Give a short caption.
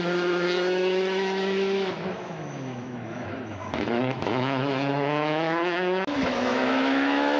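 Rally cars on a tarmac stage, among them a Citroën DS3 and a Peugeot 207, passing one after another at full attack: loud engines revving hard, pitch climbing through the gears and dropping sharply on braking and downshifts.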